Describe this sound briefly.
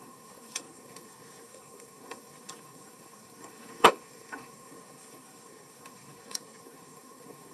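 Metal lathe running steadily, its spindle turning a handwheel collet chuck while a tailstock drill bores into a small part, with a steady hum and a faint high whine.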